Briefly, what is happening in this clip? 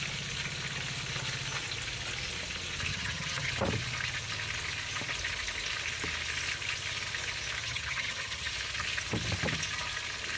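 Pieces of fish deep-frying in hot oil in a wok.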